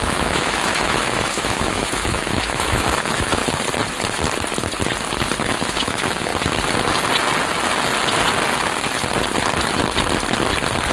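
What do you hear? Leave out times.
Heavy rain pouring onto a wet paved road, a steady dense hiss of countless drops splashing.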